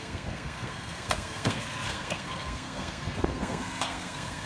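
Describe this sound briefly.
Large forklift working: its engine runs with a steady low rumble, with scattered knocks and clanks as it pushes a load into a shipping container.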